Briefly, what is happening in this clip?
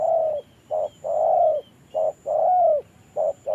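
Spotted dove's bowing coo.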